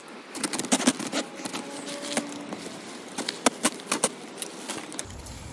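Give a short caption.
Small folding camp saw cutting through a stalk of river cane, in uneven runs of short rasping strokes.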